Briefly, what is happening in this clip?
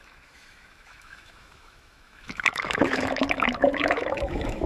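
Surf washing over a camera at water level.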